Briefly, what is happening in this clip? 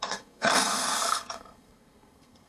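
Power drill driving screws into a wooden board.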